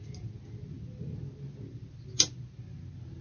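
A disposable lighter struck once, a single sharp click about two and a half seconds in, to light a flame for melting the frayed end of the claw string. A fainter tick comes near the start.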